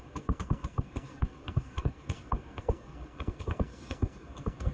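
Stylus tapping and clicking on a tablet or touchscreen during handwriting: a run of faint, irregular short clicks, a few a second.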